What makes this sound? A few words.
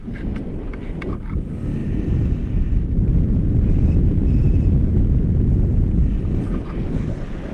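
wind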